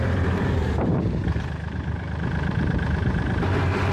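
Kubota L3608 tractor's diesel engine running steadily while pulling a loaded rice hauler through mud, with a sudden knock about a second in.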